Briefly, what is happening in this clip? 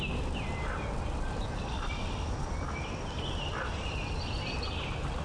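Hooded merganser ducklings peeping.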